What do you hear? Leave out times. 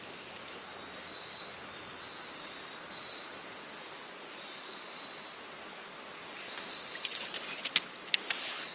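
Sharp clicks from a Lew's Mach Pearl spinning reel being worked as a spinner is cast and retrieved.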